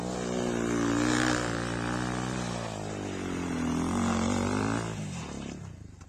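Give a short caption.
Kuba Cross motorcycle engine revved hard again and again, its pitch climbing and falling in long sweeps, while the rear tyre spins during a burnout.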